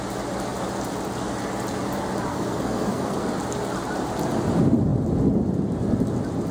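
Steady heavy rain falling on flooded street water. About five seconds in, a low rumble swells up and grows louder.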